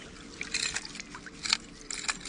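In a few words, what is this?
river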